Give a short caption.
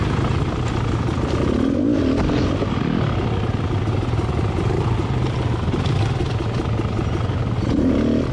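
Beta XTrainer 300 two-stroke dirt bike engine running on the trail at low revs, picking up briefly several times.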